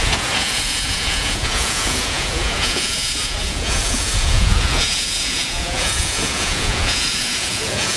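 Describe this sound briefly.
Steam locomotive Sir Haydn, a narrow-gauge 0-4-2 saddle tank, hissing steadily and loudly as it starts its train away, steam blowing from the open cylinder drain cocks. Exhaust chuffs come through in the latter part as it gets under way.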